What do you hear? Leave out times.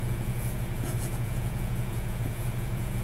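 Steady low machine hum, unchanging throughout.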